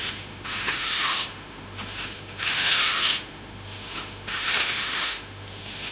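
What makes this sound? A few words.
spatula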